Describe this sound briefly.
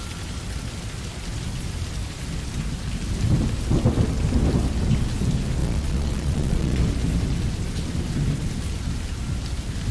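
Steady rain with a roll of thunder.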